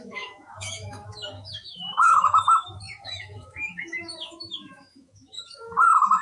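Zebra dove (perkutut) cooing: a loud, rapid stuttering phrase of four or five notes, given twice, about 2 and 5.8 seconds in. Other small birds chirp in the background between the phrases.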